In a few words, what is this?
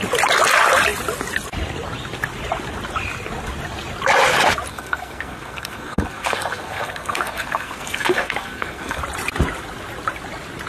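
water splashing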